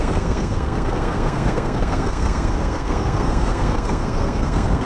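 Steady wind rush on the microphone with engine and road noise from a motorcycle riding at speed.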